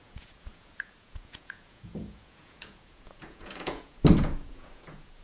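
Scattered light clicks and taps from a handheld camera being moved about, then a louder thump about four seconds in.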